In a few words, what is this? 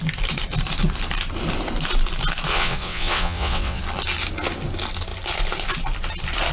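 foil wrapper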